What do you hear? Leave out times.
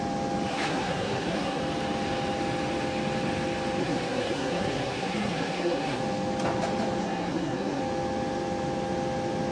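Automatic forging line machinery with its induction heating furnace running: a steady mechanical hum carrying several high, steady tones, with a few faint clicks and knocks scattered through.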